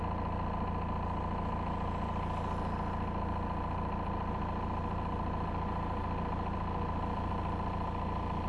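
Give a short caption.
Chevrolet Cruze 2.0 four-cylinder turbodiesel idling steadily through a modified exhaust (DPF, sports catalytic converter and full aftermarket exhaust system), with a deep, even drone.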